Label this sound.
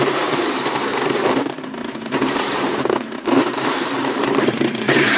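rustling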